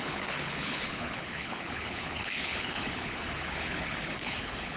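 Metal serving spoon scraping against a large steel rice pot about five times, over a steady hum of road traffic.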